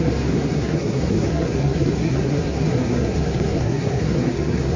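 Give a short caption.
Heavy truck's engine running steadily at cruising speed with tyre and road noise, heard from inside the cab; the engine's hum holds an even pitch with only slight drift.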